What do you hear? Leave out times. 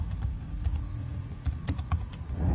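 Computer keyboard keys clicking as a username is typed, in scattered keystrokes over a faint low hum.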